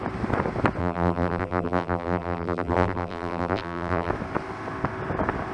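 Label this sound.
motorboat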